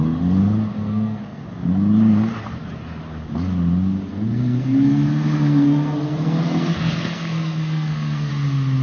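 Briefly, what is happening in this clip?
FSO Polonez with a swapped-in BMW 2.0 engine drifting: the engine revs up and down over and over on and off the throttle, while the tyres squeal and skid.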